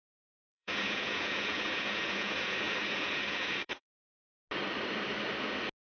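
Steady hissing background noise, cut off abruptly to dead silence three times.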